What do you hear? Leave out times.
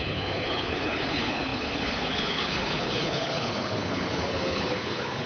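Boeing 777-300ER's twin GE90-115B turbofans passing low overhead on landing approach.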